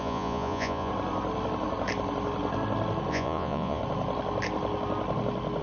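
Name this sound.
wood lathe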